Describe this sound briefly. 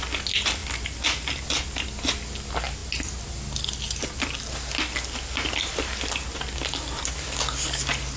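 Close-miked chewing of a mouthful of turkey dinner: soft, irregular wet mouth clicks, a few of them louder and sharper, over a faint low hum.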